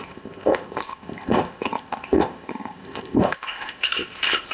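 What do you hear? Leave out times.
Close-miked eating sounds: crisp bites into breaded fried cheese sticks and wet chewing, a dense run of irregular crunches and mouth clicks.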